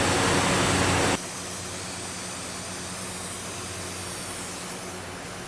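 Hand-held heat tool hissing steadily with a low hum as it shrinks heat-shrink tubing over a soldered wire splice. About a second in, the hiss drops abruptly to a quieter level and then slowly fades.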